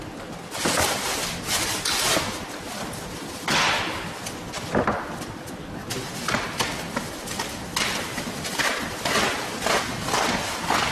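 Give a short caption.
Plastic wrapping rustling and crinkling in irregular bursts as it is handled and pulled off a bundle of long tubes, with a few sharper knocks.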